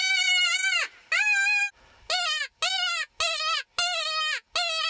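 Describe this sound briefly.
Mouth-blown fox call (predator call) imitating a distressed woodpecker.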